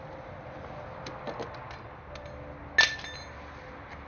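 A single sharp clink with a brief ringing tail about three seconds in, preceded by a few fainter ticks, over a low steady background hiss.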